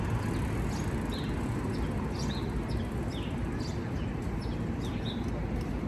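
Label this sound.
street ambience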